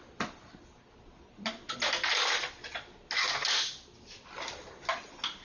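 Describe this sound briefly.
Clicks and scrapes of a Classic Army M203 airsoft grenade launcher being handled and readied to fire.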